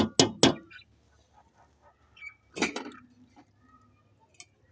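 Metal spoon knocking against the rim of an aluminium pressure cooker of wheat daliya: three quick sharp clinks in the first second, then one more near the middle with a short ring.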